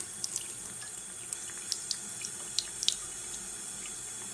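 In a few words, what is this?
water tap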